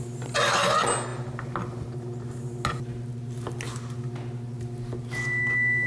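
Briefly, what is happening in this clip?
Chef's knife knocking on a plastic cutting board while a jalapeño is finely chopped: a few sharp, irregularly spaced knocks over a steady electrical hum.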